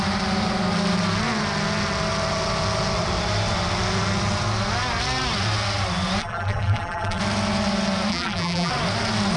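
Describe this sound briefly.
DJI Phantom 2 quadcopter's brushless motors and propellers buzzing steadily, the pitch dipping and rising a few times as the drone manoeuvres.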